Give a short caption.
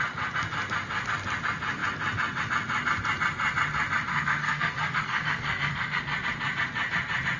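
N scale model freight train running along the track: a steady rattle of small metal wheels on rail with a rapid, even clicking, over a low motor hum.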